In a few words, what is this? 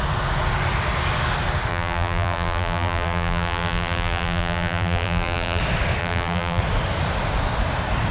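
jet engine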